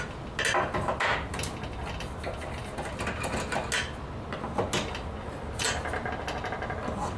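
Irregular sharp clicks and short scrapes of a hand tool working at the small plugs in the finned aluminium housing of a Ubiquiti AirFiber 24 radio, loudest about a second in.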